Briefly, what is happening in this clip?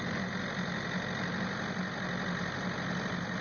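Tractor engine running steadily while it drives a rotary cutter (bush hog) through dry field grass, heard from the tractor with an even hum that does not change.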